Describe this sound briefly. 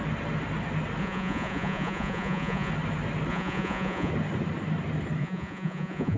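Steady engine drone of heavy construction machinery running.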